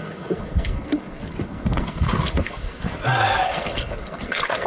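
Footsteps splashing and sloshing through shallow tide-pool water over rock, with scattered sharp clicks and knocks. A brief low voice sound comes about three seconds in.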